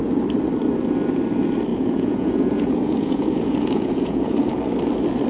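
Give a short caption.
N-scale model trains running on the layout, heard close up through the camera sitting on it: a steady low whirring hum.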